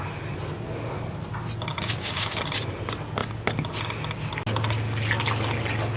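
Hands working flour in a steel bowl: rustling, rubbing and light scrapes against the metal, with a burst of sharper crinkling and clicks about one and a half to two and a half seconds in.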